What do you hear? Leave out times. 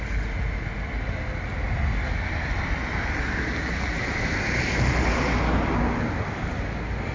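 Street traffic noise, with one vehicle passing.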